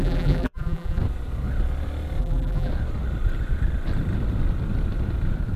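Motorcycle engine running steadily at low road speed, with a brief dropout to near silence about half a second in.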